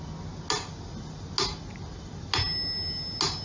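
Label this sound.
ticking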